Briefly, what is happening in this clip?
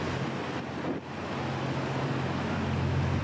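Wind buffeting the microphone and surf breaking over a rocky tidal flat, over the low drone of a high-speed catamaran passenger ferry's engines as it approaches at speed.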